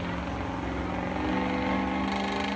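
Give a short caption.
Pickup truck engine running hard at high revs as it drags a weight-transfer pulling sled.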